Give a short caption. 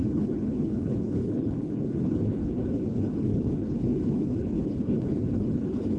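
Steady jet engine and airflow noise of a Boeing 737 airliner heard inside the cabin at a window seat during the approach: a low, even rumble with a faint hum above it and no change in pitch.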